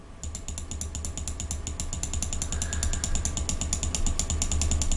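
Rapid, evenly spaced clicking of a computer keyboard key being tapped over and over, about eight clicks a second, over a steady low hum.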